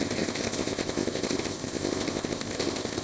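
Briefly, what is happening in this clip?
Cison FL4-175 miniature 17.5cc four-cylinder flathead engine running at a steady low idle, with its carburettor and ignition tuned in.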